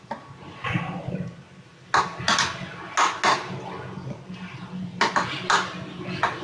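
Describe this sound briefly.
Metal spoon clinking and knocking against a ceramic bowl, in a dozen or so irregular strikes, while stirring flour and starch into a dough batter.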